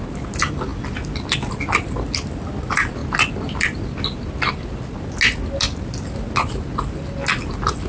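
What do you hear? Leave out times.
Close-miked chewing of a mouthful of rice and fish curry: a faint, steady patter of small wet mouth clicks and smacks.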